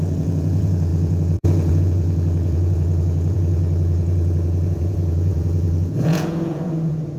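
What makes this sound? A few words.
car engine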